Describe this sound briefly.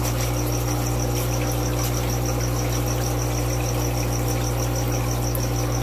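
Steady low electrical hum of fish-room equipment, with a high, evenly pulsing trill running over it.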